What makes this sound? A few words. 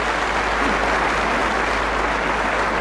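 applause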